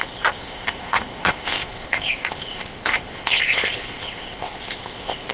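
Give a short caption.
Rocks clacking and knocking against each other as stones are tossed and stacked into a ring on the forest floor.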